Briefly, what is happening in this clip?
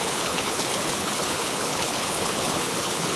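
Steady rain, an even unbroken hiss with faint scattered drop ticks.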